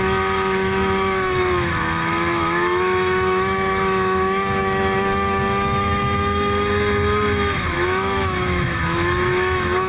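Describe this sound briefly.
1974 Rupp Nitro snowmobile's two-stroke engine running at high revs, heard from on board.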